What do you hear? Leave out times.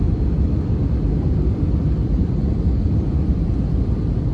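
Steady in-flight cabin noise of an Airbus A320neo, heard from a window seat over the wing: the rush of airflow over the fuselage and the low drone of its Pratt & Whitney PW1100G geared turbofan engines. The noise holds even throughout, with no change in engine power.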